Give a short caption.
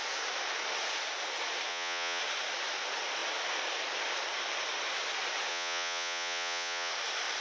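Steady rushing roar of the Gullfoss waterfall, even and unbroken apart from two brief dips.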